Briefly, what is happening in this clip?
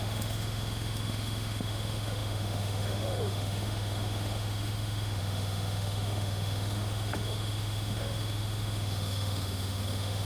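ATV engine idling steadily.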